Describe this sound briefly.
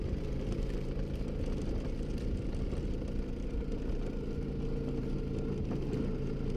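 ATV engine running steadily under way, a constant drone as the quad drives across a rough field track.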